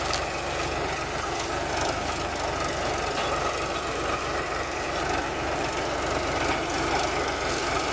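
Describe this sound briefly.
Powertrac 439 tractor's three-cylinder diesel engine running steadily under load as it pulls a tillage implement through the soil.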